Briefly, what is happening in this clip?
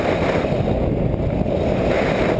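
Steady wind rush on the onboard camera of a Skywalker 1900 RC plane in flight.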